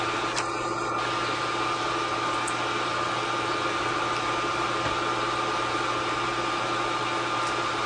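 Steady machine hum with several even tones running under it, with a few faint clicks of a budgerigar pecking at seed.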